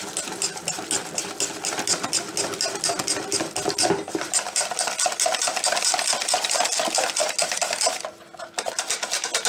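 Wire whisk beating a thick mixture of yogurt, egg yolks and flour in a stainless steel bowl, its tines scraping and clicking against the steel in rapid, even strokes. There is a brief pause about seven and a half seconds in, then the whisking carries on.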